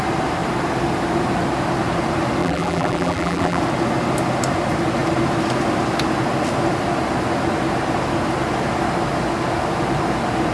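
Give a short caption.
Steady drone inside a jet airliner cabin in flight: turbofan engine and rushing airflow noise heard from a window seat.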